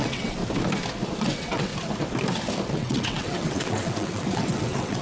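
Sweet potato balls frying in a wok of hot oil, sizzling, while metal wire strainers clink and scrape against the wok with a few irregular knocks every second.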